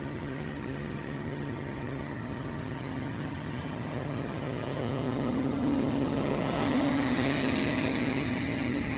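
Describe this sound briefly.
Diesel engine of a CAT M315D wheeled excavator running steadily as it digs sand.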